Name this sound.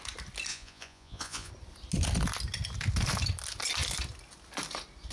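footsteps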